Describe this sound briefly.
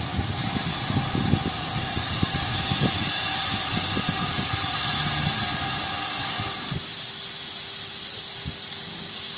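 Ol49 steam locomotive at a station.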